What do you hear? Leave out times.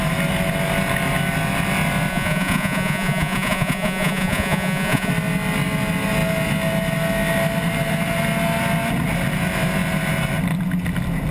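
Spec Miata's four-cylinder engine running hard under load, heard from inside the cockpit, its pitch climbing slowly as the car accelerates.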